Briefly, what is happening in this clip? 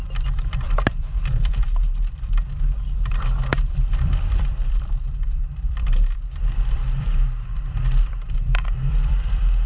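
Engine of a 4x4 off-roader labouring on and off the throttle through a muddy jeep-trial course, picked up close from the bonnet. Frequent sharp knocks and clatters come from the body and suspension and from brush striking the vehicle.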